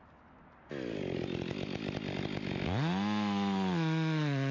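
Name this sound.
chainsaw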